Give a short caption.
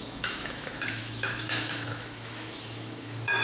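A metal utensil stirring flour and oats in a glass mixing bowl, with a dozen or so sharp, irregular clinks against the glass, some ringing briefly.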